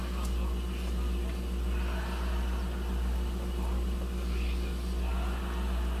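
A steady low electrical hum, with faint soft scraping of a wooden spoon stirring thick melting chocolate in a cast-iron pot.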